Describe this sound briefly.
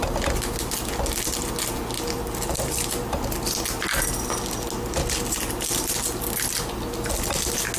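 Boiled eggs being cracked and peeled by hand: sharp taps and crackling of eggshell as it breaks and comes away.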